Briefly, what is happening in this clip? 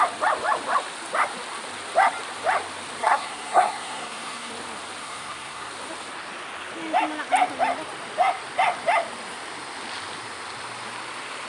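Steady rush of flowing river water, with two quick runs of short, sharp sounds.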